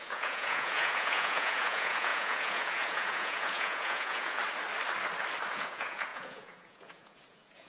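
Audience applauding: the clapping builds quickly, holds steady, then dies away about five and a half to six and a half seconds in.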